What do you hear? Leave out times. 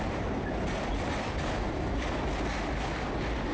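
A freight train of enclosed autorack cars rolling past: a steady rumble of steel wheels on the rails, with repeated clicks as the wheels run over the rail joints.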